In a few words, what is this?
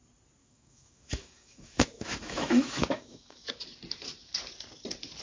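handling noise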